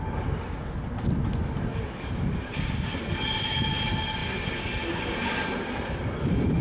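NIR 111 Class diesel locomotive running in slowly, its engine rumbling low and steady. About two and a half seconds in, a high metallic squeal from the wheels on the rails sets in, lasts about three seconds, then fades.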